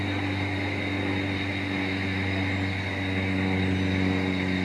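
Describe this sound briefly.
A steady engine drone.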